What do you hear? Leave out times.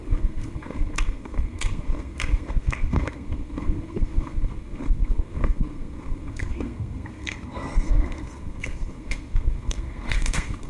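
A person biting into and chewing crispy spiced fried chips, a dense run of sharp crunches and crackles with a few short pauses between bites.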